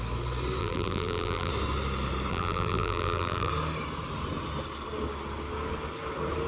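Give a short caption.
Kubota M6040SU tractor's four-cylinder diesel engine running steadily under load as it drives a rear rotary tiller through wet paddy-field mud, close by.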